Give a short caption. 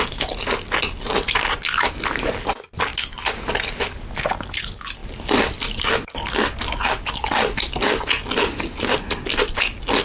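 Close-miked chewing of salmon sushi: a dense run of quick wet clicks and crunchy mouth sounds, broken by a few very short gaps of silence.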